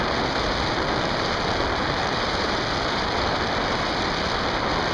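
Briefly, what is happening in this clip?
Wind rushing over the microphone during a paraglider flight.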